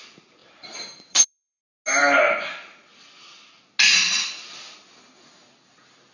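A metal spoon clinks once against a ceramic bowl with a brief ring, followed by a short wordless vocal noise and a loud breathy burst.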